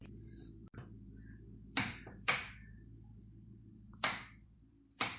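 Four sharp clicks in two pairs, about half a second and then about a second apart, from the switches on the control panel of an electric double-deck pizza oven being flicked, over a faint steady low hum.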